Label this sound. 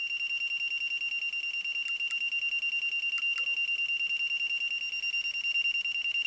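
satellite finder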